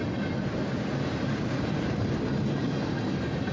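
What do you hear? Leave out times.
Freight train of tank cars rolling along the track, heard from inside a car driving alongside it.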